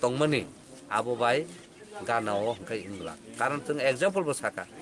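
Speech only: a man talking steadily in a language the recogniser did not transcribe.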